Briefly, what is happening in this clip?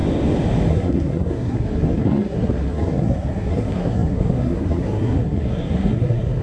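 Steady, loud wind rush buffeting an action camera's microphone while skiing fast down a groomed slope. A faint whine rises and falls now and then.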